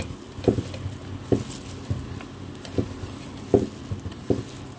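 Hand squeezing and kneading raw chicken momo filling with chopped onion in a steel bowl: soft squelches in a loose rhythm, about one every three-quarters of a second.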